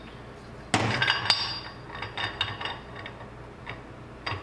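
Metal clinks as the collar is fitted onto the axle shaft in the aluminium front axle housing: one sharp, ringing clank about half a second in, then lighter clicks and taps.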